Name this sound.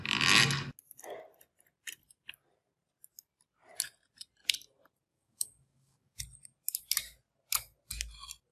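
blade scraping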